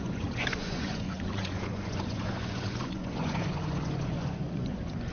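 Steady low hum of a distant motorboat engine running out on the lake, with a few faint ticks of handling close by.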